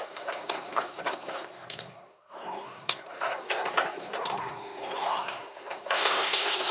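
Scattered light clinks and taps of kitchen utensils, then about six seconds in a loud, steady sizzle of hot oil frying in a steel kadai starts suddenly.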